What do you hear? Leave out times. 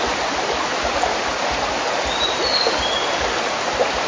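Steady rushing of a mountain stream's water flowing over rocks.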